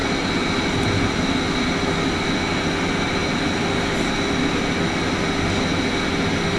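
Steady background noise with no speech: an even hiss with a faint hum and a few thin steady tones running through it, the room tone of the narrator's microphone.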